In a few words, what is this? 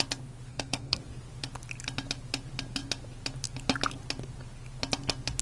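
mouth sounds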